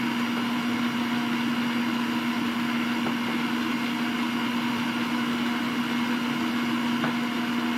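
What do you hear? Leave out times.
Frigidaire stand mixer running steadily at a constant speed, its motor giving a loud even hum as the beater creams butter in the steel bowl.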